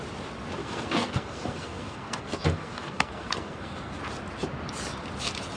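Short rustles and light knocks of handling, with the paper pages of a spiral notebook being flipped near the end, and one soft thump about two and a half seconds in, over steady background noise.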